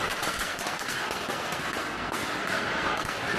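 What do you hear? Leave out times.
Firecrackers going off in rapid succession, a dense, unbroken crackle of many sharp small bangs overlapping one another.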